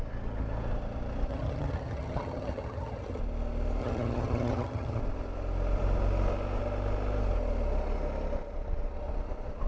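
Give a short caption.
BMW R1250 GS boxer-twin engine running at low town speed, heard from on the bike along with road noise.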